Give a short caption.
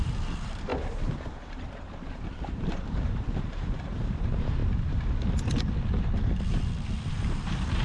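Wind buffeting the microphone of a camera riding along on a cyclocross bike, with occasional clicks and rattles.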